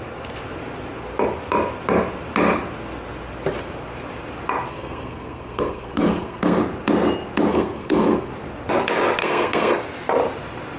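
Rubber mallet striking a wooden block laid over a differential output flange, driving a new output-shaft seal into place. A string of sharp blows, a few spaced ones at first, then quicker from about five and a half seconds in until near the end.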